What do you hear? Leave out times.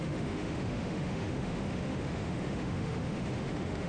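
Streamliner land-speed race car at speed on its run: a loud, steady mix of engine and wind noise that holds an even level without change.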